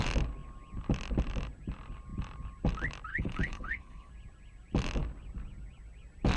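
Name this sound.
meteor shockwave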